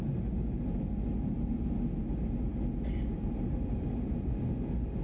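Steady cabin noise of a jet airliner in its climb after take-off, heard from a window seat by the engine: an even low roar with a faint steady hum over it. About three seconds in, a brief higher hiss.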